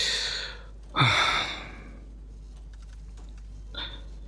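A man's breath drawn in sharply, then let out in a heavy sigh that falls in pitch, with two softer breaths later, over a low steady hum.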